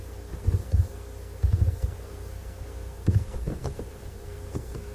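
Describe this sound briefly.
Computer keyboard keys tapped in short irregular runs as a word is typed, over a steady low electrical hum.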